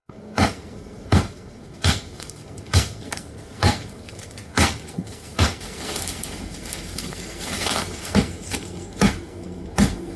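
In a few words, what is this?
chopping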